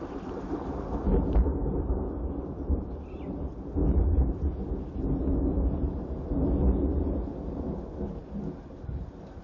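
Thunderstorm: deep rolling thunder over the steady hiss of rain, swelling in three long rumbles and easing off toward the end.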